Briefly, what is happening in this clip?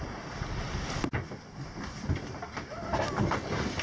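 Wind on the microphone and choppy waves from the deck of a sailing yacht in rough sea.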